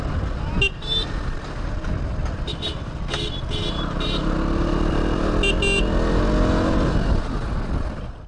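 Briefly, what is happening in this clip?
Motorcycle engine revving up through the gears again and again while riding at speed, with wind and road noise on the microphone.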